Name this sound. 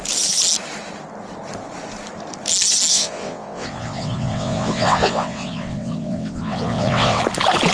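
fly reel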